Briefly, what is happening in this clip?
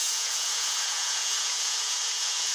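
Large sawmill band saw running with a steady whine, its blade ripping through a log with a loud hiss.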